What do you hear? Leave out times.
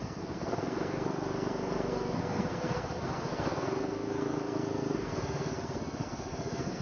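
A steady insect drone.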